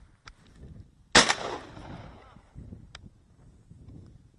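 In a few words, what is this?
shotgun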